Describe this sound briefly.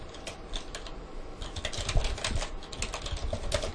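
Typing on a computer keyboard: a quick, uneven run of key clicks.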